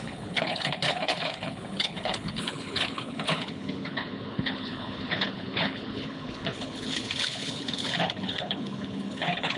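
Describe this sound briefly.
JCB 3DX backhoe loader's diesel engine running steadily under load, with frequent sharp cracks and rattles as it pulls and breaks down a clump of thorny bamboo.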